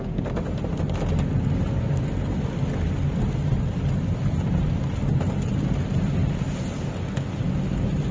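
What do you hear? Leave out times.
Inside the cabin of a Toyota Wigo hatchback driving through heavy rain: a steady low rumble of engine and tyres on the wet road, with rain on the car body.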